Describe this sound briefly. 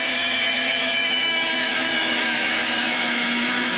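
Several radio-controlled racing boats running flat out together, their small motors making a steady, high, layered whine.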